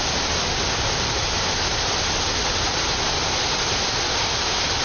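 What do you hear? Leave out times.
Heavy rain falling in a steady, unbroken hiss.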